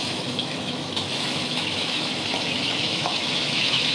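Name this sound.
water tap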